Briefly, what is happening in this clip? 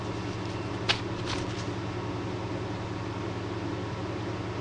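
Steady low electrical hum with a faint hiss, the noise of a poorly set-up webcam recording.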